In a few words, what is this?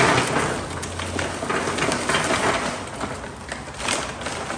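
charcoal pouring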